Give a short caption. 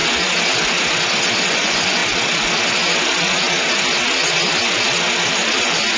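Pneumatic conveying line running in dilute (suspension-flow) phase: a blower drives fast air carrying granular material through the transport pipe, making a steady, even rushing hiss.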